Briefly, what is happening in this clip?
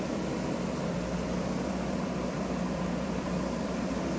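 JCB backhoe loader's diesel engine running steadily at a constant pitch, heard from close by.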